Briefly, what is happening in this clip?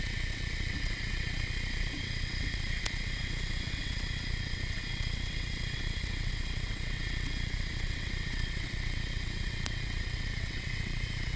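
Blade mCX Tandem Rescue micro RC helicopter flying, its small electric motors and twin rotors making a steady high-pitched whine.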